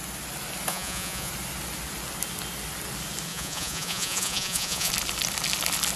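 Sliced onions frying in oil in a kadai, a steady sizzle. From about halfway through it grows louder and more crackly as chopped tomatoes go into the hot oil.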